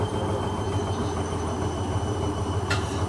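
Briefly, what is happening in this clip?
Hoover Dynamic washing machine spinning its drum on a sudslock spin, the motor giving a steady high whine over a low hum.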